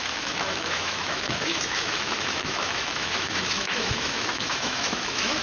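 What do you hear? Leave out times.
Steady hiss of falling rain, with scattered louder drops landing.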